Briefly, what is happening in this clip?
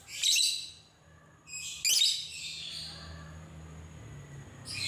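Fischer's lovebird giving its long 'ngekek' chatter.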